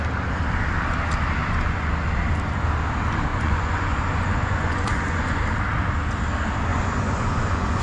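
Steady wind rumble on the camera microphone, with a few faint clicks.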